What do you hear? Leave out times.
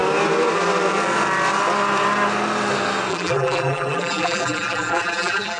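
A pack of touring cars of up to 1600 cc racing on a dirt autocross track. Several engines rev at once, their pitches rising and falling and overlapping.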